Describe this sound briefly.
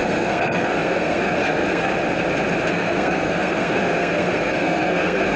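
Heavy rain beating on a car's windshield and roof, heard from inside the cabin as a steady, unbroken wash of noise.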